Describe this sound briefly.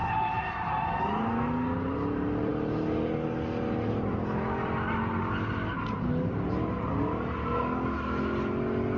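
1978 Mercedes-Benz 450SLC's 4.5-litre V8 revving hard on a drift run, its pitch rising and falling with the throttle, with the tyres squealing as the car slides.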